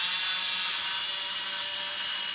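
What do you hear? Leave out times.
Small DC motors and plastic gearboxes of a Gakken Digirobot 01 line-drawing robot whining steadily as it drives over paper, the whine shifting in pitch a few times.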